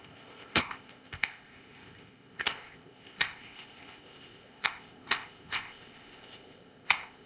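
Kitchen knife chopping an apple on a wooden cutting board: about ten sharp knocks of the blade striking the board, irregularly spaced.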